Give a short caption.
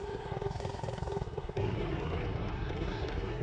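Small single-cylinder mini bike engines running hard with their governors removed, heard over wind noise on the microphone. The first is a rapid pulsing rattle.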